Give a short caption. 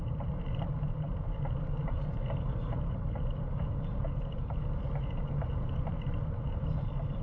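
Steady rumble of wind and road noise on a bicycle-mounted camera while riding along a street.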